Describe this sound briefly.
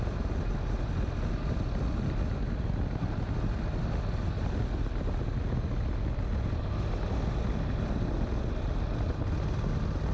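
Honda NC700X's parallel-twin engine running steadily under way, with wind rushing over an unshielded microphone.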